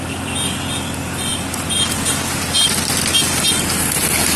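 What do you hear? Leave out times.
Tractor engine running steadily, powering a hydraulic log splitter as its ram drives a gnarled stump onto the steel splitting wedge.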